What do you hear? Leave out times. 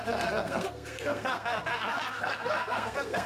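A group of young men laughing and chuckling together, their voices overlapping.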